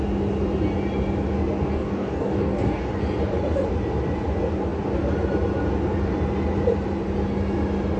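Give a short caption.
Inside a moving Palembang LRT light-rail car, built by INKA.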